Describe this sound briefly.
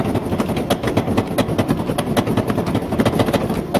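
Mechanical power hammer pounding a hot pattern-welded Damascus steel billet with rapid, steady blows, drawing it out.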